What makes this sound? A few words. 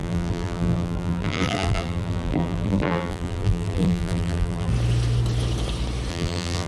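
pan and utensil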